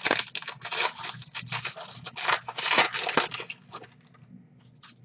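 Foil wrapper of a 2019 Donruss Football card pack being torn open and crinkled as the cards are pulled out: dense crackling for about four seconds, then a few fainter rustles.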